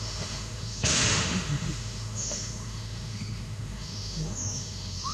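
A single sudden loud thump about half a second in, over steady forest background hiss, followed by a few faint short chirps and a brief rising call near the end.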